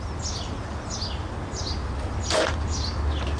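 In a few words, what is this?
bird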